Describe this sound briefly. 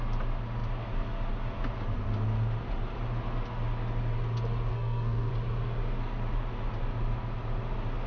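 John Deere 6140M tractor engine running steadily under load while pulling a field cultivator, heard from inside the cab, with a thin steady whine above the engine drone.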